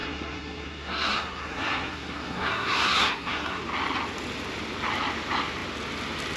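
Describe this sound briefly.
Steady low hum of the sailboat's engine as it motors slowly.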